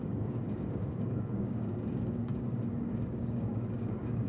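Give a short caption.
Interior running noise of a JR East E257 series 500-subseries electric limited express train at speed, heard from a passenger seat: a steady low hum with a few held low tones and no let-up.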